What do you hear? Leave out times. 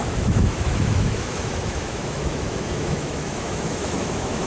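Storm surf washing and breaking against a rock seawall, a steady rushing noise, with gusting wind buffeting the microphone.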